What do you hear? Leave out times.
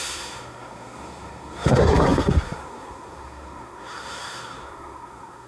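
A man breathing as he wakes in bed.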